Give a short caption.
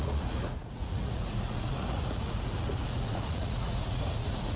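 Airbrush spraying paint, a steady hiss of air and paint from the nozzle.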